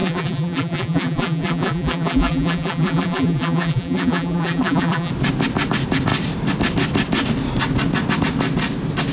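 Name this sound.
pencil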